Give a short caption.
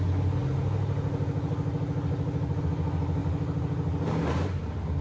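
Supercharged 383 cubic-inch V8 running on its first start, with no exhaust system built yet. It settles at a steady idle and is revved in short blips a few times, in three clusters.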